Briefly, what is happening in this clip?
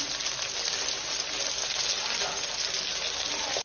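Karimeen (pearl spot fish) sizzling in coconut oil on a banana leaf in a hot wok: a steady, crackling hiss.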